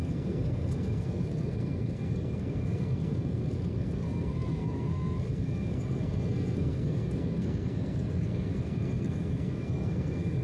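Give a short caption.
Jet airliner cabin noise during the climb after takeoff: a steady, loud rumble of engines and rushing air heard from inside the cabin.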